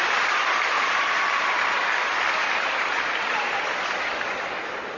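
Spectators in a large hall applauding a finished rally. The clapping is loud at first and dies away over the last couple of seconds.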